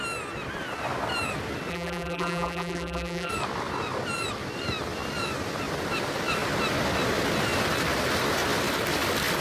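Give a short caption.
Electroacoustic soundtrack.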